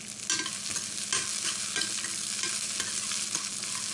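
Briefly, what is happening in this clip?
Moong and green pea sprouts sizzling as they go into hot ghee tempering in a stainless steel pan, with a metal spoon clicking and scraping against the pan as they are stirred.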